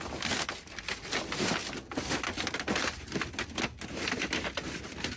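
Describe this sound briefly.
Close handling noise in snow: crunching, scraping and rustling as a man kneels and moves a long wooden pole over snowy ground.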